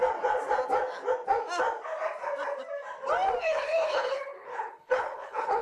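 Several greyhounds barking over one another in their kennels, with a wavering howl lasting about a second, starting about three seconds in.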